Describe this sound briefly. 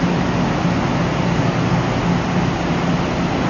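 Mugunghwa-ho diesel passenger train stopping at an underground platform.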